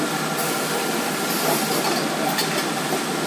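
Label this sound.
folder gluer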